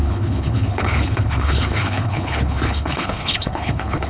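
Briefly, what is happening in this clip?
A coaxial cable is pushed and worked into a hole in wooden siding through a trim grommet, giving short scraping and rubbing noises with a few clicks; it is not feeding through easily.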